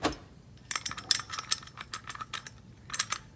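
Small metal engine parts clinking against each other and tapping on a steel workbench as they are handled and set down: a few light clicks at the start, a quick cluster about half a second in, and a few more near the end.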